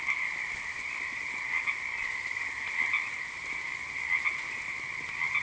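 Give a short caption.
A chorus of frogs croaking continuously, calls overlapping in a steady, pulsing texture.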